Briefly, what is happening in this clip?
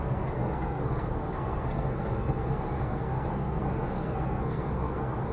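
A car driving steadily at highway speed, heard from inside the cabin: a continuous even blend of engine and tyre-on-road noise.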